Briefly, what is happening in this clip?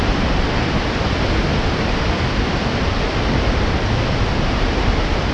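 Aberdeen Falls, a tall waterfall, plunging into its pool: a steady, unbroken rush of falling water with a deep rumble underneath.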